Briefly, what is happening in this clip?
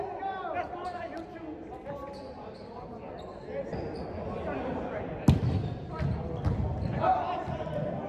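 Indoor volleyball play on a gym court: sharp smacks of the ball being hit and striking the floor.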